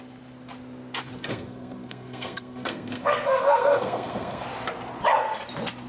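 Knocks and bumps of a struggle in a van's cargo area over a steady low hum, with two short, loud, muffled voice-like outbursts about three and five seconds in.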